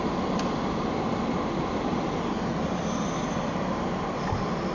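Bench fan running with a steady rushing noise, with a light click about half a second in and a soft knock near the end as desoldered chips are moved about on the metal plate with tweezers.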